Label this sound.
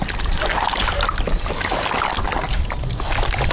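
meat squelching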